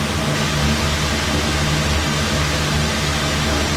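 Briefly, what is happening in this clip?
Electric fan running steadily: a low hum under an even hiss.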